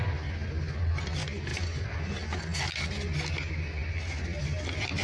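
Thin scrap wood slats clacking and knocking together as they are picked out of a pile by hand, with five or so sharp clacks spread through, over a steady low hum.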